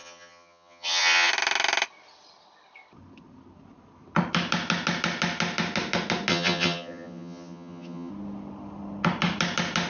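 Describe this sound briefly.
Light hammer taps driving an engraving graver into a steel plate clamped in a bench vise.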